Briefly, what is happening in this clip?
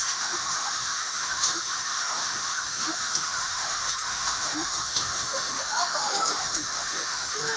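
Steady rain falling.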